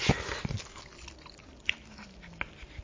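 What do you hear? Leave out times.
Close-miked eating sounds: scattered soft clicks and crackles as a mouthful is chewed and a wooden spoon scrapes roe and innards out of a soy sauce-marinated raw crab's shell.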